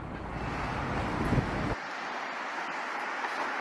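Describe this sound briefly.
Wind buffeting the camera microphone, a loud, gusting low rumble.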